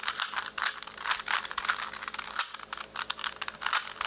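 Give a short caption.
Plastic 3x3 Rubik's cube being turned quickly by hand during a solve: rapid runs of clicking and clacking as the layers turn, broken by a few short pauses.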